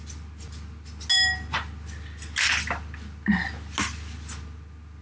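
Eggshell knocked on the rim of a ceramic mixing bowl, a ringing clink about a second in. Then comes a short crackle of shell and a few light knocks and clicks as the egg is cracked and separated.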